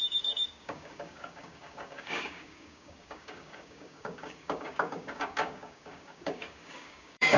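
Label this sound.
drill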